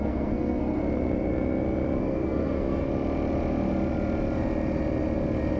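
Ducati Panigale V4 S's V4 engine running steadily at cruising speed, heard from on board the bike.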